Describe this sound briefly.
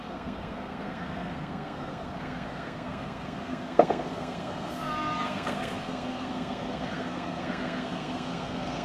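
Diesel shunting locomotive's engine running steadily as it comes close.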